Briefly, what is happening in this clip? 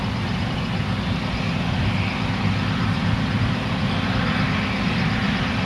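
Combine harvester working across the field while cutting oilseed rape, heard from a distance as a steady low rumble with a light hiss above it.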